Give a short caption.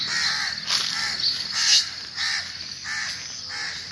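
Crows cawing repeatedly, with other birds calling in the background and a few sharp clicks in the latter half.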